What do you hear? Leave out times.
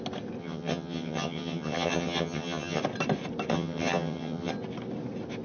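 Scattered light clicks and taps of hands handling the plastic and metal fittings under a dishwasher, over a faint steady hum.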